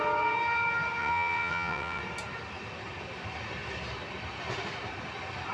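A train horn gives a long blast of several tones that fades out about two seconds in, over the steady rumble of a moving train heard from inside a carriage.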